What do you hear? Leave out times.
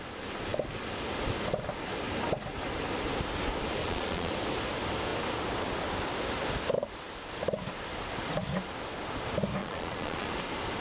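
Steady rush of Pacific surf and wind on the microphone.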